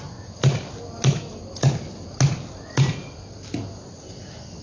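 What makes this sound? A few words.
chopping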